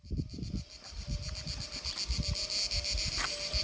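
Insects, such as crickets or cicadas, chirping outdoors in a steady, evenly pulsed high-pitched rhythm that starts about a quarter second in, over irregular low rumbles.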